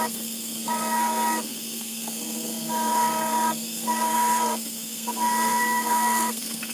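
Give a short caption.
Engraving handpiece of a Best Built BB70M engraver buzzing in uneven bursts, starting and stopping repeatedly as it marks the back of a sterling silver pendant, over a steady low hum.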